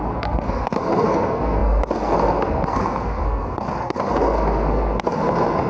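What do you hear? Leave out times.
Fireworks display close overhead: a continuous barrage of aerial shells launching and bursting, with many sharp bangs in quick succession and no let-up.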